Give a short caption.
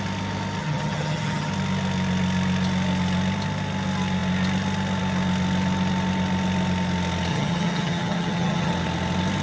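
Unimog 404 prototype trial truck's engine running at low, fairly steady revs as it crawls over a dirt mound, with a steady high whine above the engine's drone.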